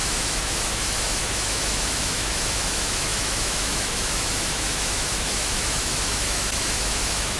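Steady hiss of static noise, even and unchanging, with no other distinct sound standing out.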